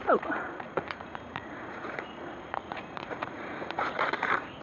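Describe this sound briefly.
Footsteps crunching through dry leaf litter and twigs on a forest floor, with rustling from the handheld phone moving. Irregular crackles run throughout.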